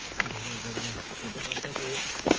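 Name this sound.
footsteps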